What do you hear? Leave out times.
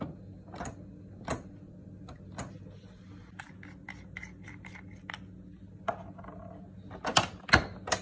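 Hard plastic clicks and knocks from a Canon Pixma G3420's ink-tank refill caps being pressed shut and flipped open and an ink bottle being handled. They are scattered throughout.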